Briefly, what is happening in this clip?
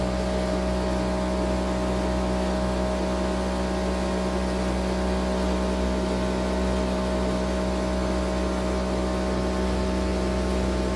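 Home-built cotton candy machine's electric motor spinning its brass-and-Teflon spinner head.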